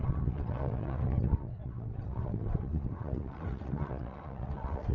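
Antique single-cylinder stationary gas engine running with an uneven, knocking chug, with voices in the background.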